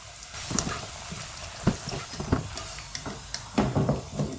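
Half-fried potato pieces sizzling in hot oil in a karahi as a wire-mesh skimmer lifts them out, with scattered crackles and clicks throughout.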